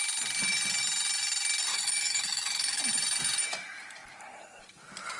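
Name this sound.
alarm clock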